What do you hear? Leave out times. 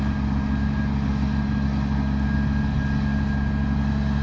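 Grimme Tectron 410 self-propelled potato harvester and a New Holland tractor working side by side, their diesel engines running steadily under load with a thin, steady whine above the drone.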